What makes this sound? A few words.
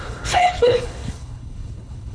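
laughter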